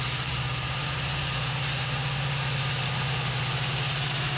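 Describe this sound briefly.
EMD F40PH diesel-electric locomotive approaching at the head of a commuter train, its engine drone growing steadily louder as it nears. A grade-crossing bell rings high above it.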